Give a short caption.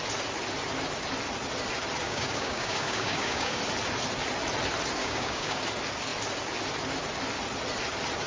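Torrential rain pouring down steadily: an even, unbroken hiss of heavy rainfall.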